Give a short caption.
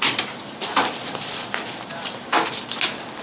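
Scattered sharp clicks and a few light knocks, about a dozen at irregular intervals, over faint room tone.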